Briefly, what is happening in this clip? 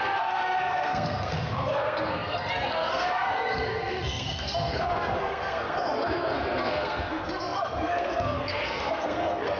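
A basketball bouncing repeatedly on a hardwood gym floor during live play, under shouting voices from players and spectators, all echoing in a large gymnasium.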